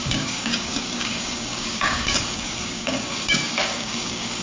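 Chopped onions sizzling in oil in a stainless steel pan, being cooked down to caramelize. A metal spatula stirs them, with several sharp clinks and scrapes against the pan over a steady frying hiss.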